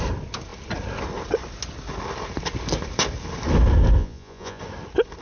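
Oxy-acetylene welding torch hissing as it welds a sheet-steel patch, with a busy crackle of sharp pops and snaps from the weld. A loud low rumble comes a little before three and a half seconds in.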